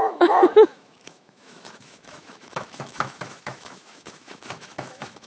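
Quick, irregular crunching and scraping in packed snow, several crunches a second, after a short vocal sound at the very start.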